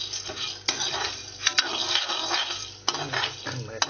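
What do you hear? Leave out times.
Metal spoon stirring maize kernels as they dry-roast in an iron kadai: the spoon scrapes and knocks the pan and the kernels rattle, with frequent sharp clicks over a light sizzle.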